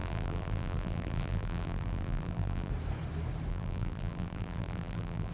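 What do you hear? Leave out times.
Low, steady engine drone from a container ship and its harbour tug, mixed with wind buffeting the microphone and the wash of waves.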